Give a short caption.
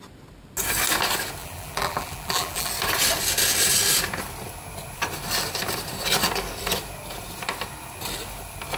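Cardboard toilet-roll loops and thin string being handled on a cutting mat: irregular rubbing and scraping with small taps as the string is wound and tied around the loops.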